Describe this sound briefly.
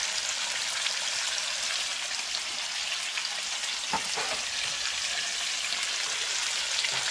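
Flour-dusted tilapia pieces frying in a pan of hot oil, a steady crackling sizzle.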